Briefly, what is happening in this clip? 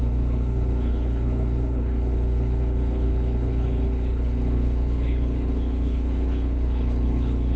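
Interior running sound of a Hakodate City Transportation Bureau 3000-type tram.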